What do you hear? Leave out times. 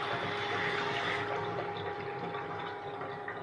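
Water running under tap pressure through a miniature clay model toilet and swirling in its bowl.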